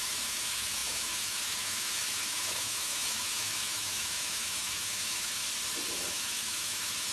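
Oxtail pieces sizzling as they brown in oil in a stainless steel frying pan: a steady hiss.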